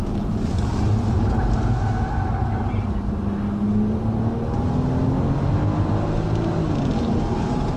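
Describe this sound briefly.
A BMW's engine heard inside the cabin at track speed, easing off and pulling hard again between corners, its pitch falling and rising with the revs, over a constant rush of road and wind noise.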